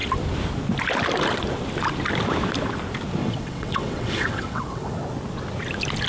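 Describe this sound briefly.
A hooked pike splashing in shallow margin water as it is drawn in and landed by hand.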